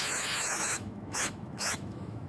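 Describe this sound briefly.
Aerosol spray paint can hissing in about a dozen short bursts.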